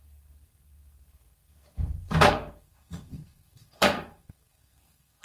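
A dog's paws knocking and thumping on a plastic tub as it steps and shifts its feet in it: several separate knocks after a quiet start, the loudest about two and a half seconds in.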